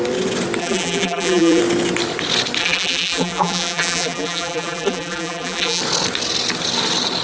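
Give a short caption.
Hand finishing of a leather sheath edge.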